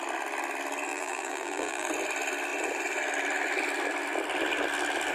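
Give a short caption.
Massey Ferguson 135 tractor engine running steadily while the tractor works, growing gradually louder as it draws closer.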